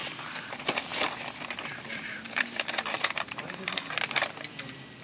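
Plastic packaging strips crinkling and crackling as they are handled, in a run of short irregular crackles, loudest near the end.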